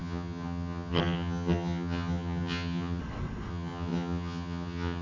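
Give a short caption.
A Briard and its handler moving about on rubber matting as the dog steps up onto a low box.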